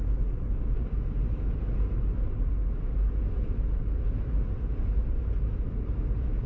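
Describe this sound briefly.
A car driving on a dry paved road.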